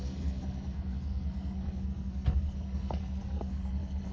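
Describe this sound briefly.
Steady low rumble with a constant hum inside the cabin of a Bentley Bentayga Hybrid, with a few faint clicks.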